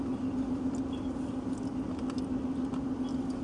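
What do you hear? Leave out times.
Steady road drone inside a moving car's cabin, engine and tyre noise on a wet road, with a few faint ticks and rattles scattered through it.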